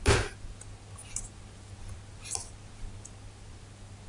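A few separate computer keyboard keystrokes over quiet room tone: one sharp click a little under half a second in, the loudest, another about two and a half seconds in, and fainter clicks between them.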